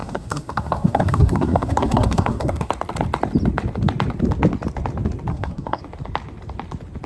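Hoofbeats of a Kathiyawadi horse at a quick pace on a dirt road: a rapid run of sharp clicks that is loudest about one and a half seconds in as the horse passes, then grows fainter as it moves away.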